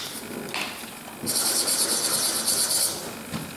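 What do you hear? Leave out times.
Felt-tip marker scratching on paper as a flower is coloured in: a couple of short strokes.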